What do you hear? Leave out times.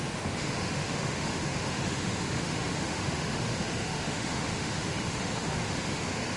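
River water flowing fairly strongly: a steady, even rush, heaviest in the low range.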